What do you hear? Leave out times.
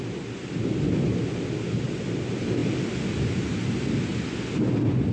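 Heavy rain pouring in a strong, gusting storm.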